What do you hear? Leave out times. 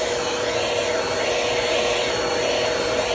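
Vacuum cleaner running steadily with a constant whine, its hose end drawn over a carpeted car floor mat.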